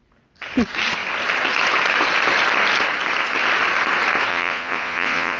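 A brief hush, then audience applause breaks out suddenly under half a second in and carries on steadily.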